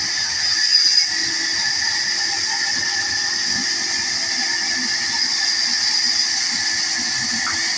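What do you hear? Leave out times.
Large vertical band saw running steadily with a high hiss and whine as its blade cuts through wooden planks.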